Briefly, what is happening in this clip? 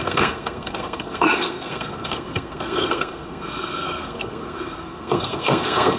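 A screwdriver's steel shank clinking and scraping against the sheet-metal bracket as it is worked in a bolt hole to line up the holes. It makes irregular light clicks and knocks.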